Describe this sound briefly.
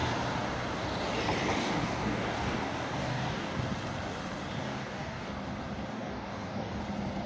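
City road traffic.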